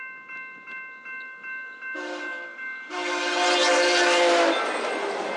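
Railway crossing bell ringing at about three strikes a second, then the air horn of VIA Rail F40PH-2 locomotive 6416 sounds a short blast and then a longer, loud one at the crossing. The train then rolls past over the crossing with a steady loud rush of wheels and engine.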